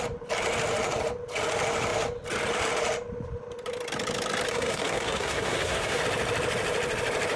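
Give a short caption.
Electric wood lathe running with a steady hum while a turning tool cuts into the spinning wood with a rough, scraping chatter.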